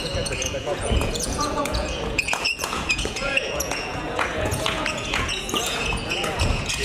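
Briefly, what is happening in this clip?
Badminton hall sound with several courts in play: racket strikes on shuttlecocks, sneaker squeaks on the court floor and players' voices, ringing in the large hall.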